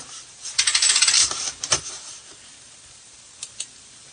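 Light clicking and clatter: a single click, then a quick run of rapid clicks about a second in that ends in one sharp, louder click, another click shortly after, and two faint clicks near the end.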